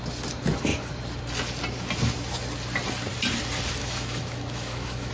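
A few short knocks and clunks as the aluminium parts of a pressure canner and its cardboard box are handled, the loudest just under a second in and a little past two seconds, over a low steady hum.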